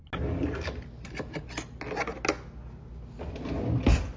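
Metal cutlery being handled at an open kitchen drawer: rustling with a quick run of light clicks and clinks, then one sharp knock near the end.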